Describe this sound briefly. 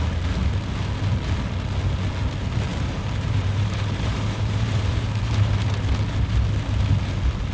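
Heavy rain drumming on a car's windshield and roof, heard from inside the moving car, over a low steady rumble of engine and wet tyres.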